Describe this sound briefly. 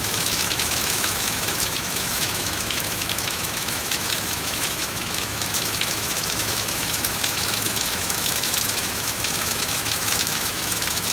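Steady rain falling, a dense even hiss of drops with many sharp ticks of single drops striking close by.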